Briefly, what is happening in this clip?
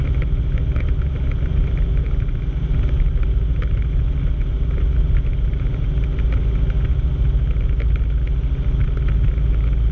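Helicopter engine and main rotor running in steady forward flight, heard from inside the cabin: an even low rumble with a steady hum that does not change.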